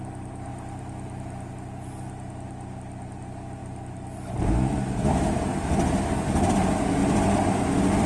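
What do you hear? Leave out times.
Pontiac Sunfire's 2.2 L Ecotec four-cylinder engine running.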